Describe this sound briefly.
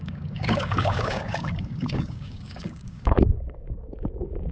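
Water splashing and wind at the side of a small boat.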